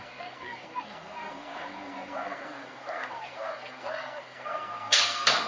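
Background voices, then near the end a steady tone sounds and a loud double clang follows as the BMX start gate drops, with a second crack just after the first.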